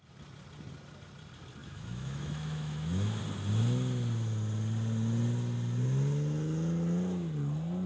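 Nissan Patrol 4x4's engine revving hard under load as it climbs a steep sand slope. The engine note climbs two to three seconds in and is held high, dipping and rising again twice near the end.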